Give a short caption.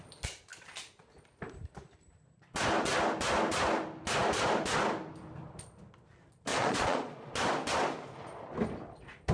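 Rapid strings of gunshots.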